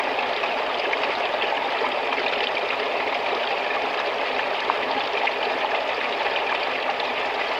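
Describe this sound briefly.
A small stream running over rocks in a short cascade: a steady, even rush of water.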